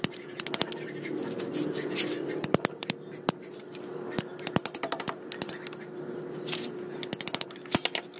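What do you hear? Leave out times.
Knife blade cutting and prying into the wood of a branch stub at a bonsai trunk's base.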